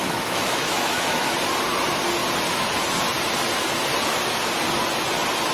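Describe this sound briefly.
Cyclone gale blowing steadily.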